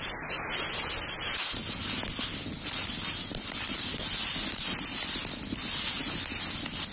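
Dry straw rustling and crackling as it is handled and spread by hand over a stone bed, with many small sharp crackles.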